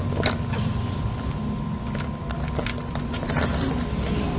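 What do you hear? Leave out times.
Small, light clicks and rattles of hands and a metal multimeter probe handling an opened headphone earcup, its circuit board and wires. A steady low hum runs underneath.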